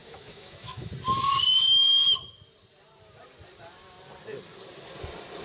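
Whistle of a live-steam miniature locomotive: one loud blast of about a second, with steam hiss and a slight rise in pitch at the start, that cuts off sharply.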